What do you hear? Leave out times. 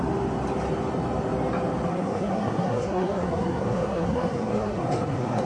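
Steady machine drone with a rushing noise and a couple of steady hum tones, from the air blower of a cupola furnace being tapped of molten iron, with a few light metallic clicks.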